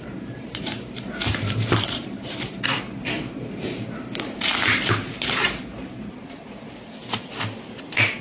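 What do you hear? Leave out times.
A kitchen knife cutting an onion on a wooden cutting board: irregular knocks of the blade on the board and crisp crunches of the onion, with pauses between cuts.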